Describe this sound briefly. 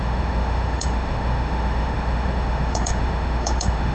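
Computer mouse button clicking: about nine short, sharp clicks at uneven intervals, several in quick pairs like double-clicks, over faint background hiss.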